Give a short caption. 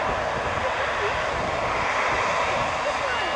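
Boeing 787-8 Dreamliner's jet engines running as the airliner rolls on the runway after landing.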